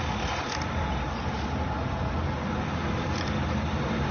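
Steady jet-engine noise from a Nepal Airlines Airbus A330 rolling along the runway just after landing.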